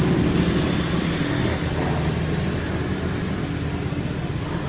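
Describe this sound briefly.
Steady low rumble of street traffic with a wavering engine hum, growing slowly quieter.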